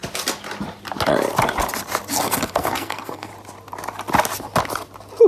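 Hands handling and opening a cardboard trading-card theme deck box: irregular clicks, taps and cardboard rustles, with one brief louder sound near the end.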